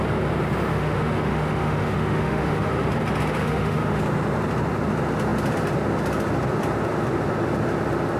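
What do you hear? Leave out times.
Inside a moving city bus: steady engine and road noise with a held hum.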